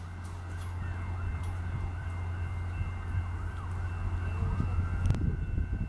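Distant emergency-vehicle siren wailing, its pitch rising and falling over and over, above a steady low rumble.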